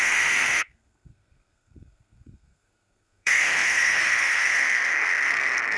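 Close lightning strike heard through a security camera's microphone: a short, loud thunder crack, then about three seconds later a second, overwhelming blast of thunder. The blast overloads the microphone into a harsh hiss that fades only slowly.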